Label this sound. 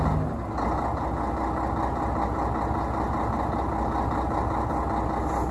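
truck engine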